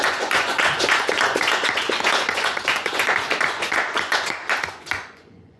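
Audience applauding, with many separate hand claps that die away about five seconds in.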